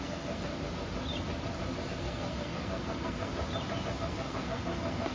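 A steady mechanical hum, as of an engine idling nearby, with a few faint short high chirps.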